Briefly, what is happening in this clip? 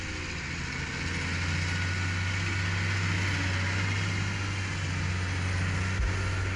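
Firewood saw with a rotating paddle feed wheel running.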